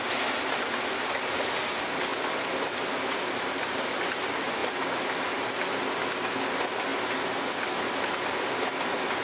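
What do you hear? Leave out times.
Stelron conveyor walking beam assembly machine running.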